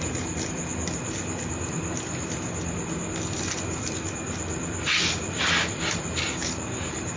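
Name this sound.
kitten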